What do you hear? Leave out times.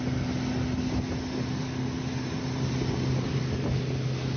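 Mercury outboard motor pushing a small boat at speed: a steady engine drone with the rush of the wake and wind buffeting the microphone.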